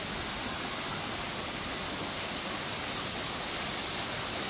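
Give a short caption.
Shallow river rushing over rock ledges and small rapids: a steady wash of flowing water.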